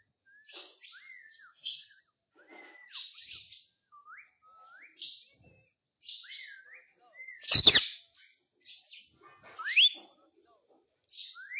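Indian ringneck parakeet chattering in short whistled chirps and gliding notes mixed with raspy mumbles. A loud harsh screech comes about eight seconds in, and a shrill rising whistle about two seconds later.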